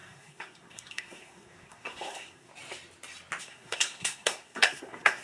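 Cutlery and dishes clattering: a run of sharp clinks, sparse at first, then louder and busier in the second half.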